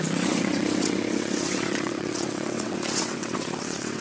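Small two-stroke earth auger engine running steadily, with scattered scrapes and knocks of a hoe packing soil around a post.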